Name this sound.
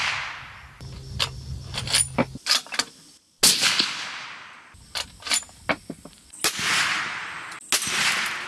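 rifle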